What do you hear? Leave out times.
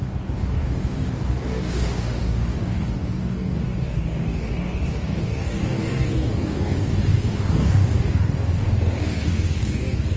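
Motorcycle engine running at low speed, with road noise.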